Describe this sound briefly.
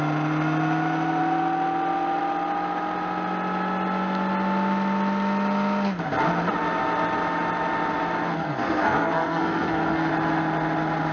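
Motorcycle engine accelerating.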